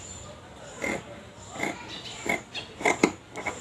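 Fabric shears snipping through cotton cloth, a series of short crunchy cuts a half-second or so apart.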